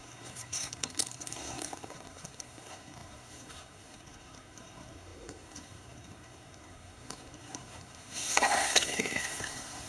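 Pet rats scrabbling and rustling in the bedding, with small scratchy clicks, then a louder burst of rustling fabric about eight and a half seconds in.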